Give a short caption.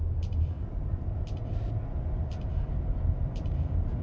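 Steady low rumble of a car's engine and tyres heard inside the cabin while driving.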